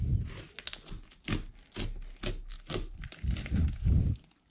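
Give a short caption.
Thick slime being kneaded, folded and pressed by hand.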